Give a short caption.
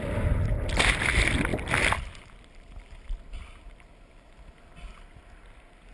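Seawater sloshing and splashing around a GoPro at the ocean surface, with quieter, muffled stretches in between.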